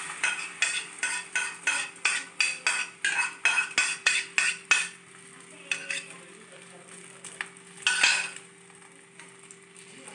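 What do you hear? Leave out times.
Beaten egg hitting hot oil in a stainless steel frying pan and sizzling.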